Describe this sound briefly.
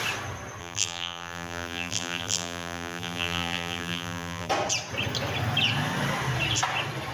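Small birds chirping and chattering in many quick short calls, over a low engine rumble.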